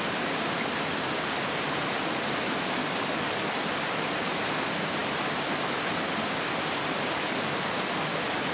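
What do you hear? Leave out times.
Small waterfalls cascading over rock ledges in a narrow gorge: a steady, even rush of falling water that does not change.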